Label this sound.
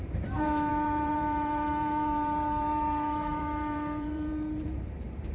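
train horn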